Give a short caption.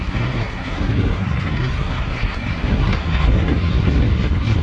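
Wind buffeting the microphone of a camera riding on a moving bicycle, a loud, gusting rumble, with a few faint ticks and rattles from the bike.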